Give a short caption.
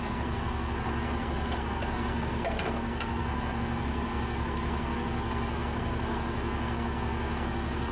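Peterbilt roll-off truck's Cummins diesel engine idling steadily.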